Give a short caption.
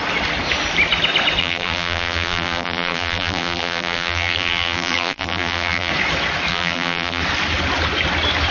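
Steady rush of flowing river water, with short bird chirps now and then and some low rumble.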